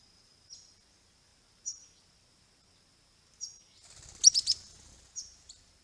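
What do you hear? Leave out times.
Small birds at a pond.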